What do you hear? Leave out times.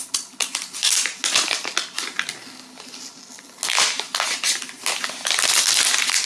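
Clear plastic wrapping crinkling and crackling as it is peeled and pulled off a phone box. The crackles come in quick runs.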